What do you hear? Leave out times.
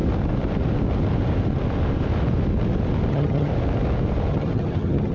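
Steady wind rush over the microphone with a Yamaha MT-07 motorcycle's parallel-twin engine running at an even cruising speed.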